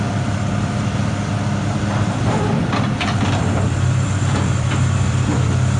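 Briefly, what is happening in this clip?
Hydraulic excavator's diesel engine running steadily under load while its scrap shear grips and cuts a steel truss, with several sharp metallic clanks and a few longer creaks and screeches of steel being bitten.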